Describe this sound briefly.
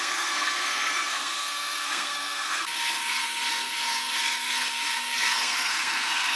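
Revair reverse-air hair dryer running steadily: a motor whine over a rush of air.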